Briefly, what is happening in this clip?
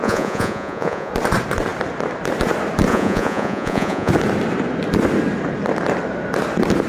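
Fireworks display: a rapid string of sharp firecracker cracks and pops.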